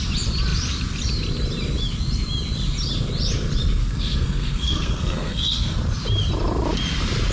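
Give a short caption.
A stray cat purring loudly, a steady low rumble, while birds chirp in the background.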